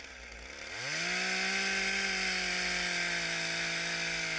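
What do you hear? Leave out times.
Gas chainsaw idling.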